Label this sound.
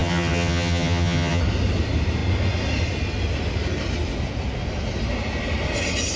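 freight train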